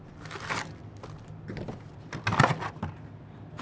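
Foil-wrapped 2024 Topps Chrome Update baseball card packs and their cardboard hobby box being handled: four soft rustles and scrapes as the packs are lifted out of the opened box, the loudest about two and a half seconds in.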